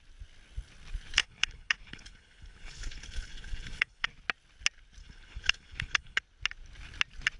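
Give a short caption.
Mountain bike descending a rough dirt-and-gravel trail at speed: tyres rumbling over the ground, with frequent sharp clicks, knocks and rattles from the bike over bumps.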